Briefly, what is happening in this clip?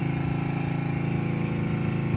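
Small engine on board a fishing boat running steadily at an even pitch.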